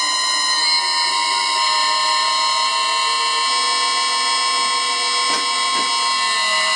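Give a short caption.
Lathe's electric motor, run from a variable-frequency drive, whining with many steady high tones as it turns the spindle and stepped cone pulley through the V-belt.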